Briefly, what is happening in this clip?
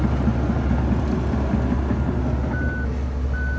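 Komatsu D61EX bulldozer's diesel engine running steadily under load.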